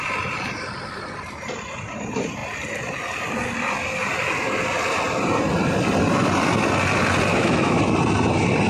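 JCB 3DX backhoe loader's diesel engine running as the machine drives, growing louder over the second half.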